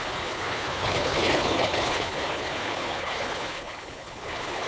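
A steady rushing noise like running water or surf, dipping briefly about four seconds in.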